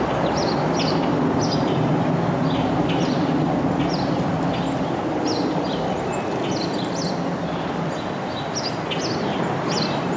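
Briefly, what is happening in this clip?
Birds chirping in many short, repeated calls over the low, steady rumble of PCC streetcars running on the track.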